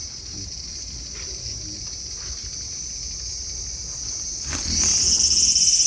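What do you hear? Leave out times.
Cicadas singing.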